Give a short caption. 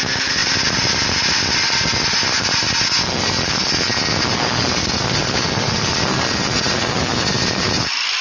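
Hitachi angle grinder with a cutting disc cutting through the copper winding ends of a tile-cutter armature: a loud, dense grinding noise over a high whine.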